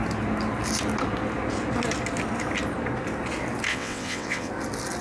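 Light clicks and taps of 18650 lithium-ion cells being handled and touched with multimeter test probes: about six short sharp ticks, the loudest about four seconds in, over steady background noise.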